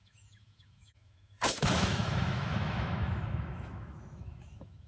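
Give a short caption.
A single AR-15 rifle shot, followed almost at once by the boom of a Tannerite target exploding downrange.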